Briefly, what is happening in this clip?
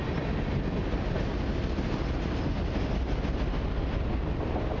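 Long freight train of autorack and tank cars rolling past at steady speed, its wheels running over the rails.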